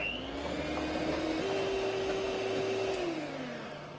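Electric hand mixer with twin beaters whirring through a bowl of thick cream as shortening and custard base are beaten together. It starts with a quick rising whine, runs steadily, steps up in pitch about halfway, then winds down with a falling pitch near the end.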